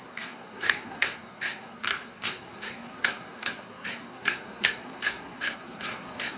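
Hand-twisted pepper grinder cracking black peppercorns: a steady run of short grinding strokes, about two and a half a second.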